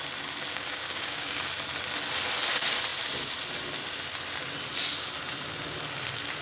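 Mustard greens (saag) sizzling in a pot on the stove: a steady frying hiss, a little louder about two and a half seconds in.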